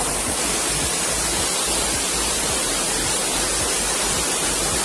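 Steady rush of a small waterfall pouring onto rock.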